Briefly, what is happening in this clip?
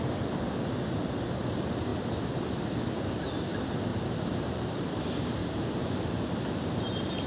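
Steady outdoor background rumble with faint, short high chirps scattered through it.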